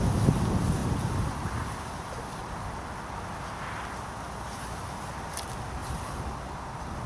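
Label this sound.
wind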